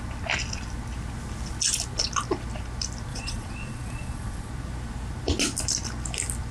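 Bubble gum chewed close to the microphone: irregular wet clicks and smacks, with a louder cluster about five seconds in.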